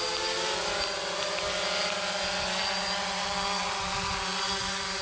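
DJI Phantom 2 Vision quadcopter's four motors and propellers buzzing steadily as it hovers low.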